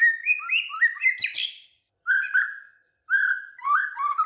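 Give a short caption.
White-rumped shama singing loud, varied whistled phrases of rising and falling notes.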